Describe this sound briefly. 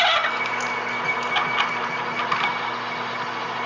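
A PM1660 manual lathe drilling 6061 aluminum with a 1 3/16-inch HSS taper-shank twist drill.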